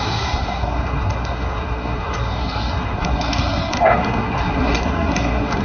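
A dog barks once, short and loud, about three and a half seconds in, over a low steady background rumble.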